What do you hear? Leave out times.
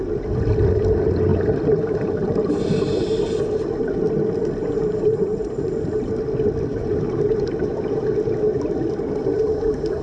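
Underwater sound picked up by a diver's camera housing: a steady low rumble of water and bubbles.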